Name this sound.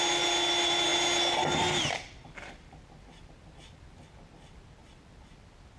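drill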